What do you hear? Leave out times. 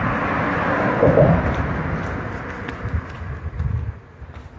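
A road vehicle passing by.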